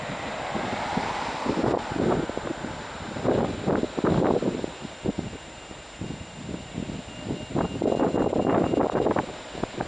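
Wind buffeting the camera microphone in irregular gusts over street traffic noise, the gusts starting about one and a half seconds in and coming strongest near the middle and the end.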